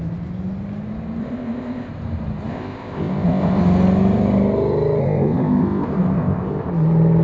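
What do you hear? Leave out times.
Supercharged 5.4-litre V8 of a 2007 Ford Mustang Shelby GT500, through its Flowmaster exhaust, accelerating on the road. The revs climb steadily.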